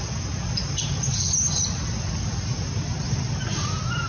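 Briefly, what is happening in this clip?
Outdoor tree-canopy ambience.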